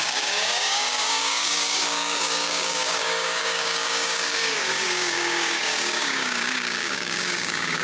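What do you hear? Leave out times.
Lifted Jeep's engine revving hard as it churns through a mud pit on spinning mud tires, under a heavy noise of churning tires and mud.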